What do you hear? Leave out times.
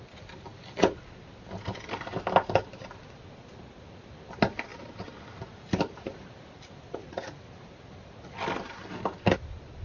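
Mora hook knife carving out the bowl of a spruce spoon: short scraping cuts into the soft wood, coming in irregular clusters with pauses between strokes.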